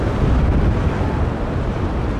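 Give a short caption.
Ocean surf breaking and rushing in a steady wash.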